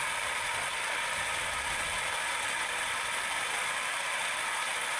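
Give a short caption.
Large band sawmill running and sawing a teak log: a steady high-pitched mechanical noise, broken off abruptly a few times.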